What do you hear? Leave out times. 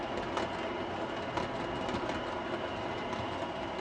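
O-gauge model grain train's covered hopper cars rolling past on three-rail track: a steady rolling clatter with frequent sharp clicks of the wheels.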